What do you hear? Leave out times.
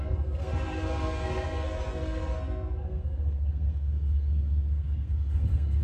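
GE diesel freight locomotives passing close by with a loud, steady engine rumble.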